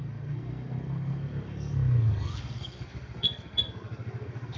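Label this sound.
vehicle engine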